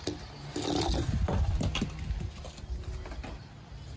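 Small die-cast toy car being set down and rolling on a felt-covered ramp, a short run of knocks and clatter about a second in.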